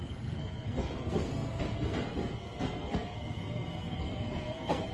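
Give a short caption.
A 12-car JR West 225 series electric train accelerating past at close range, with a continuous wheel-and-rail rumble.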